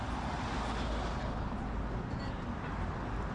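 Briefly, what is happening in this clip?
Street traffic noise.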